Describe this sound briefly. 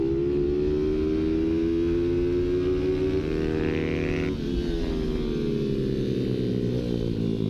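Pit bike engine heard from onboard at speed, its pitch climbing and falling as the throttle is worked.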